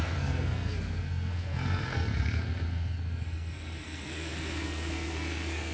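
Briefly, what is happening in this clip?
Heavy truck diesel engine labouring up a steep climb, a loud low steady drone that eases off as it pulls away.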